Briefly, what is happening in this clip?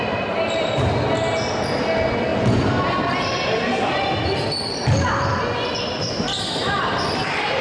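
A basketball bouncing on a hardwood court during live play in an echoing gym, with scattered short knocks and voices in the hall.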